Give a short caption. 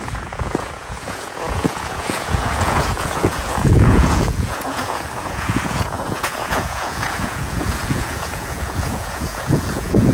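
Wind rushing over the microphone of a camera carried by a moving skier, with skis sliding and scraping on packed snow.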